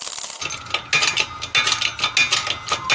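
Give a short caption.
Shop press working a homemade tool down into a connecting rod's small end to press in a new wrist-pin bushing, with many sharp, irregular metallic clicks and knocks over a steady low hum.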